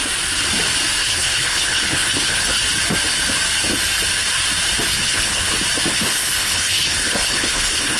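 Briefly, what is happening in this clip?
Air hissing steadily out of a vinyl inflatable's open valve as it is pressed flat to deflate it, with a few faint brief taps now and then.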